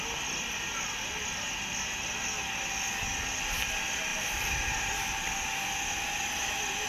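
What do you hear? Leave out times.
Steady low rumble and hiss from an Indian Railways passenger train beside the platform.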